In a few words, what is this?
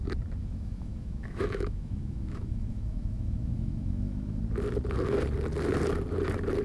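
grass rustling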